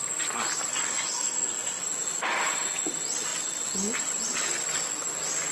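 Insects droning steadily at a high pitch, with short rising chirps repeating about every second. A single short, sharp noise comes about two and a half seconds in.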